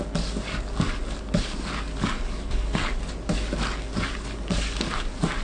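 Julienned cucumber and pickled radish strips being tossed by a gloved hand in a bowl with a wet dressing: faint, irregular squishing and rustling.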